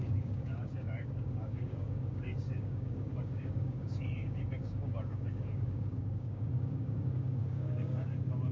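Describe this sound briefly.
Steady low drone of a heavy truck's engine and road noise, heard from inside the cab while cruising on a highway.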